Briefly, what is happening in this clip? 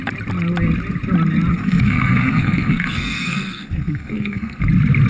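Underwater sound of a diver's breathing.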